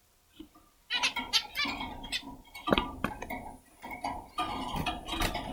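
Caged pet finches calling: a quick, busy run of short chirps and clicks that starts about half a second in.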